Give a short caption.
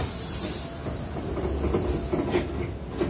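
Hankyu Kobe Line train's double sliding doors closing.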